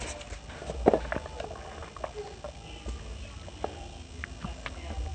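Drinking through a straw from a large plastic cup: quiet sips and swallows with scattered small clicks.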